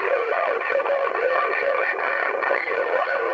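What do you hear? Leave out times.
Distorted, hard-to-follow voices coming through the speaker of an HR2510 radio transceiver over band hiss.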